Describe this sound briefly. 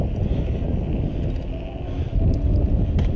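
Wind buffeting the microphone of a moving bicycle, mixed with the rumble of its tyres on asphalt, with a few sharp ticks.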